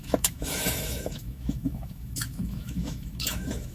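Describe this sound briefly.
A person chewing and biting into crunchy Doritos Locos tacos, faint, with scattered small crunches and mouth clicks.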